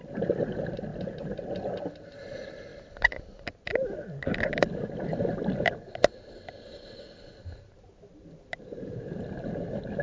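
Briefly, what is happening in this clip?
A scuba diver breathing through a regulator underwater.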